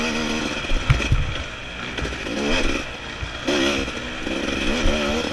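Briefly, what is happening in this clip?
Off-road dirt bike engine revving up and down over and over as the throttle is opened and closed, with clattering knocks from the bike over the rough trail.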